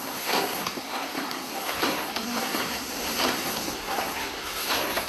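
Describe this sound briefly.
Craft Inc automatic easel hinge machine running through its repeating cycle.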